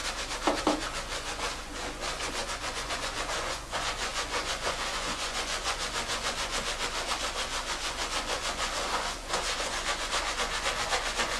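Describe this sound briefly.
Gloved hands scrubbing thick shampoo lather through tightly coiled 4B afro hair: a steady, fast wet rubbing of foam against hair and scalp, broken by a few brief pauses.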